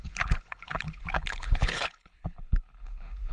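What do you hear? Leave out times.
Water splashing and sloshing over a low rumble of rushing water and wind on the microphone.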